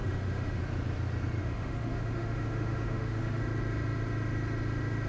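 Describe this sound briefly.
Honda CBF500's parallel-twin engine running as the motorcycle is ridden along the road, its note shifting in pitch a few times.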